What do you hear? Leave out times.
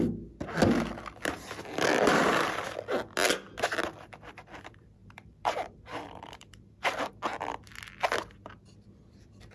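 Hands squeezing and rubbing a rubber balloon.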